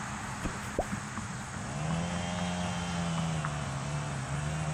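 An engine running steadily with a low hum, coming in about two seconds in, after a single sharp click about a second in.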